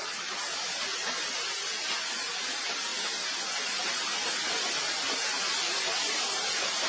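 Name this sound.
hiss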